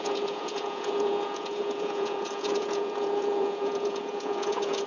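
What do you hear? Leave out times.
Cabin noise of an Airbus A320-family jetliner rolling out on the runway after touchdown: a steady engine and airframe noise carrying a held hum, with scattered rattles and clicks from the cabin.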